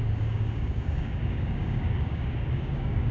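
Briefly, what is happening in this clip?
Steady low road rumble of a Tesla electric car driving through a road tunnel, heard inside the cabin with no engine note.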